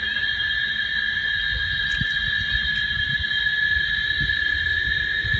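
Cicadas singing in chorus: a steady, unbroken high-pitched drone.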